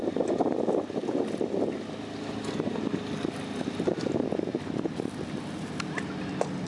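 Axis A22 wake boat's inboard engine running at speed through turns, a steady drone most plain in the middle of the stretch. Wind buffets the microphone, heaviest in the first two seconds.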